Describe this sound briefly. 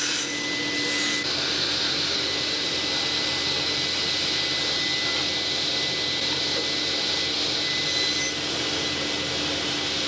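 Table saw running and cutting wood, with a dust collector pulling air and sawdust through an overhead hose, a steady machine noise with a constant whine.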